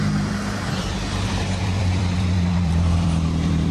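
Engine of a nearby motor vehicle running steadily at idle, a low hum that sags slightly in pitch a couple of seconds in, over a steady rushing hiss.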